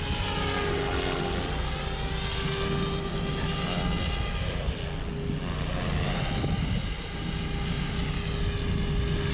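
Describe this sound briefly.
OMPHOBBY M4 Max electric RC helicopter in flight: the rotor blades and motor give a steady whirring hum whose pitch bends down and back up a few times as it manoeuvres. Wind rumbles on the microphone underneath.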